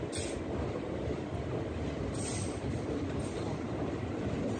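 Passenger express train running through a station without stopping, heard from on board: a steady rumble and rattle of the coaches on the rails. Several brief high-pitched squeals recur about once a second.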